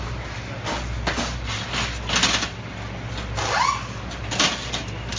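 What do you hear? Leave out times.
Tool clicks and metal clanks over a steady low hum, with two short rising whines in the latter half.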